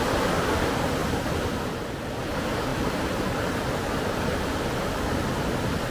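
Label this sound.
river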